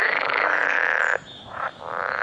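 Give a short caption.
A chorus of frogs croaking in a pond.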